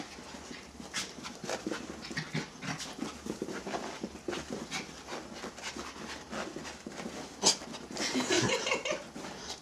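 Two small Havanese dogs play-fighting: irregular scuffling and dog noises with some panting, and a sharp louder sound about seven and a half seconds in, followed by a busier burst of activity.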